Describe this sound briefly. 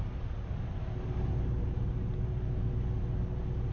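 Semi truck's diesel engine idling with a steady low hum, joined by a few brief knocks and scrapes from a windshield squeegee.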